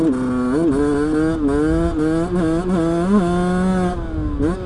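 Rieju motorcycle engine revving in a string of short throttle blips, its pitch swooping up and back down about twice a second, then settling to a steadier lower note with a couple more blips near the end; the engine revs freely.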